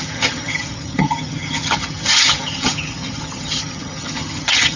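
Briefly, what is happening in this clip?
Hammer blows on a wooden stake driven into earth: a few scattered light knocks.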